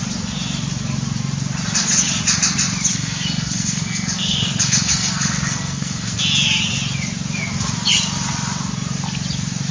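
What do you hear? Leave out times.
Background ambience: a steady low hum with scattered short, high bird chirps and a few light clicks.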